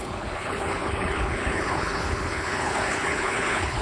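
Wind buffeting the microphone: a loud, rough, uneven rumble with a hiss over it and a faint steady hum underneath.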